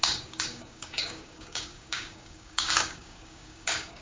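Irregular small plastic clicks and taps, about seven of them, the loudest around three seconds in, from handling a smart curtain motor's plastic parts and batteries.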